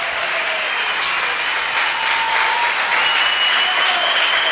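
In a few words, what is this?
audience applause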